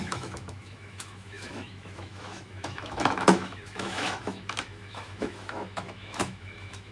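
Hands handling the wiring and plastic parts inside an opened Miele vacuum cleaner: rustles and scattered sharp clicks, loudest about three seconds in, over a steady low hum.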